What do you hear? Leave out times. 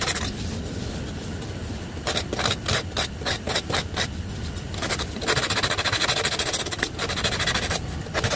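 A wood lathe runs with a sanding pad held against the spinning cherry workpiece.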